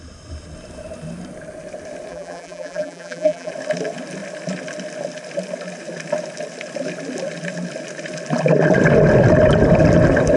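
Underwater sound picked up through a camera's waterproof housing: a steady low hiss with faint scattered crackling clicks. Nearly eight and a half seconds in, a scuba diver's exhaled bubbles from the regulator gurgle in a loud rush for about two seconds, then fade.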